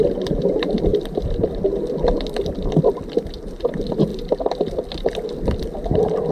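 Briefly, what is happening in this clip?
Muffled underwater sound picked up by a camera held below the surface: a low, steady wash of moving water with gurgling and scattered sharp clicks.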